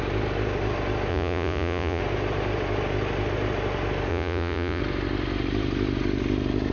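Kawasaki ZX-6R's inline-four engine idling steadily in neutral at a constant, even pitch, with no revving.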